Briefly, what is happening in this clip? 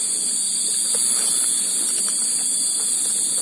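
Steady, high-pitched drone of an insect chorus.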